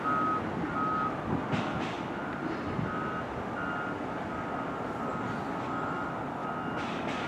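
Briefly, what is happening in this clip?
Backup alarms on construction vehicles beeping.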